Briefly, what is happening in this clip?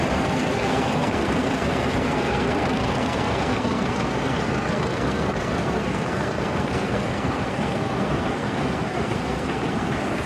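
Engines of several vintage farm tractors running together at low speed as they drive past, a steady mixed engine noise.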